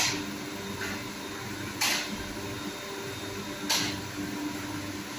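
Steady machine hum in a commercial bakery room, with a sharp click about every two seconds, four in all.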